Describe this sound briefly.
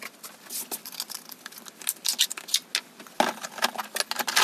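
A small corded handheld power tool being lifted from its hard plastic case with a few clicks and knocks.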